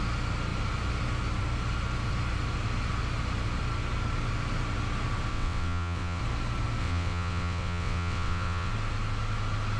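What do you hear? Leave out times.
Cabin drone of an Embraer Tupi's four-cylinder Lycoming O-360 piston engine and propeller, running steadily and heard inside the cockpit during the descent on final approach.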